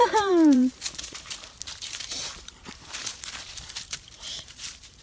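Dry fallen leaves crunching and rustling underfoot, a quick scatter of crackles that thins out near the end.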